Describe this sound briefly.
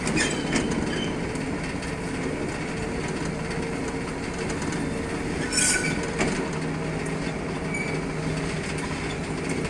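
TGM6V diesel-hydraulic shunting locomotive running along the track: a steady diesel engine note under the rattle and clank of its wheels on the rails.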